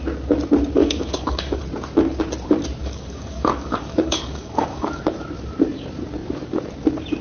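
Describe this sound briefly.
Close-up crunching and chewing of dry, crumbly multani mitti (Fuller's earth clay) chunks: sharp, irregular crunches in clusters, some much louder than others.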